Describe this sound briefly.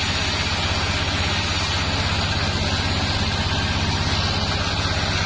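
Bandsaw mill running steadily while sengon wood boards are fed through its blade and ripped; a constant low machine hum under the even noise of the cut.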